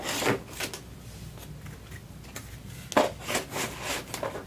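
Trading cards being handled and slid against one another, in two short bouts of rustling: one at the start and another about three seconds in.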